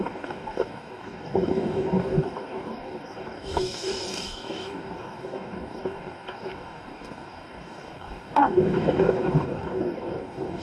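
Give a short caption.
Scuba diver breathing through a regulator, heard underwater.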